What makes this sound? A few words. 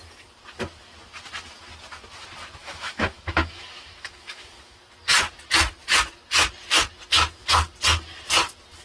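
knife chopping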